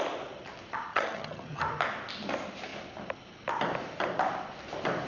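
Table tennis rally: the ball clicks sharply off the table and the rubber-faced bats in turn, about two hits a second, echoing in a hall.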